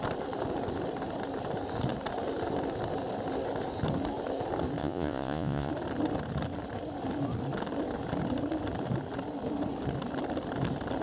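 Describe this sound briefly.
Plarail toy train's small battery motor whirring steadily, with its plastic wheels clicking irregularly over the track joints, heard from a camera riding on the train.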